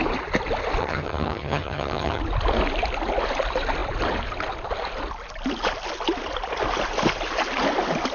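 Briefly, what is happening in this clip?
Seawater sloshing and splashing close to the microphone, a continuous wash broken by many small irregular splashes.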